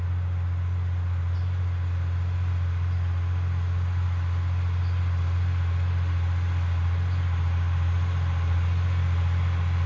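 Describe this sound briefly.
Farm tractor's diesel engine running steadily.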